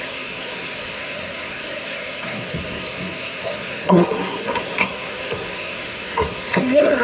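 One sharp knock about halfway through, a small hard object put down on a wooden tabletop. A voice follows near the end.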